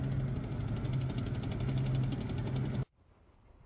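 Tracked armoured vehicle (tank) driving: a loud, steady engine hum with fast, even clatter, as from its tracks. It cuts off suddenly about three seconds in, leaving only a faint low background.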